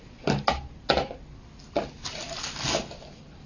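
Handling noises as a kitten is lifted and set into a plastic bowl on a kitchen scale: a few short knocks and scrapes about half a second in, then a longer rustle around two and a half seconds in.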